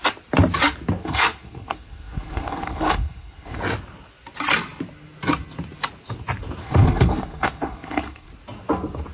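Steel mason's trowel scraping and slapping mortar onto the end of a concrete block, heard as a string of short, irregular scrapes and clinks, with one heavier knock about six and a half seconds in.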